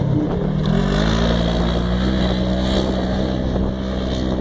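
Side-by-side UTV buggy's engine accelerating past on a dirt rally track, its pitch rising about a second in and then holding steady at high revs as it pulls away.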